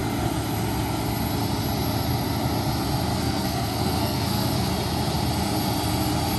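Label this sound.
forage harvester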